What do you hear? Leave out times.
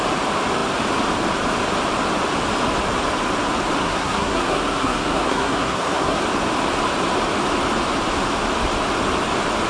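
Fast river water rushing steadily over rocks, an even, unbroken roar of whitewater.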